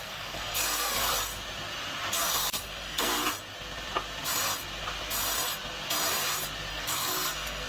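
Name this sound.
power tool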